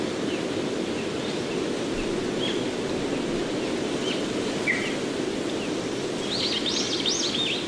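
Nature ambience: birds chirping now and then over a steady low hiss, with a quick run of chirps about six and a half seconds in.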